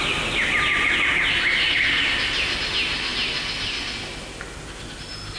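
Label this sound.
twittering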